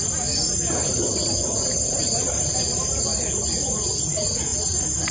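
Night chorus of crickets: a steady high-pitched trill with a pulsing chirp repeating about twice a second.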